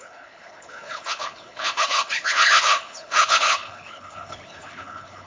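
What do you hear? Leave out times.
Plain chachalacas calling.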